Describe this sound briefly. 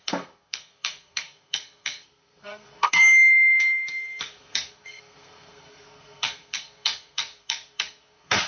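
Claw hammer striking the top of a melon slicer over and over, driving its blades down through a whole watermelon.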